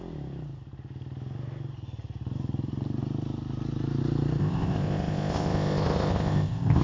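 Dirt bike engine running steadily close by, growing louder over the last few seconds, with a brief louder burst near the end. The camera being handled clatters and scrapes against it.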